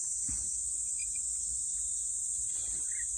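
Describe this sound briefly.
Insects chirring steadily in a high, even buzz.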